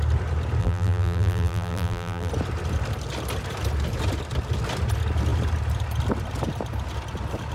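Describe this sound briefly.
Classic Land Rover's engine running with a steady low drone, heard from inside the cab while driving over a desert dirt track, with a few brief knocks as the vehicle jolts.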